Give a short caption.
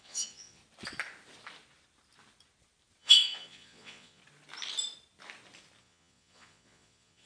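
Footsteps over a rubble-strewn floor, with irregular knocks, scrapes and clinks of debris underfoot.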